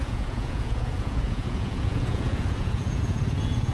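Bajaj Pulsar N250's single-cylinder engine running steadily at low town speed, a continuous low rumble heard from the rider's seat.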